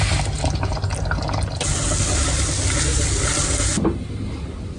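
Food sizzling in a frying pan while a cooking utensil clicks and scrapes against it. The sizzle becomes a steadier, brighter hiss about one and a half seconds in and stops suddenly about three and a half seconds in.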